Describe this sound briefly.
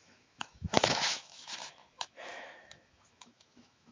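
Handling noise from a phone carried while walking: scattered clicks and rubs.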